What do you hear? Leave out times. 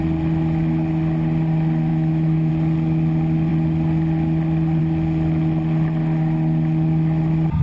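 Ultralight trike's engine and pusher propeller running steadily in cruise flight, a loud constant drone.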